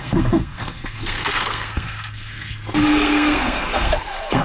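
A small electric power tool in use, with a rasping, noisy stretch, then a steady motor hum about three seconds in that falls in pitch as the motor spins down. A sharp knock follows near the end.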